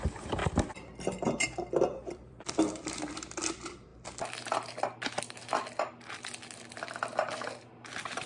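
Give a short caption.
Paper instant-oatmeal packets crinkling and rustling as they are handled out of their cardboard box and packed into a glass jar, in an irregular run of crackles.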